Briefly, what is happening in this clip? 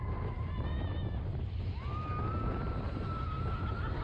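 Mine-train roller coaster cars running fast along the track with a steady low rumble and wind buffeting the microphone.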